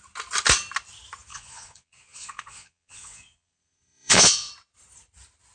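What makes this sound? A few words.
rifle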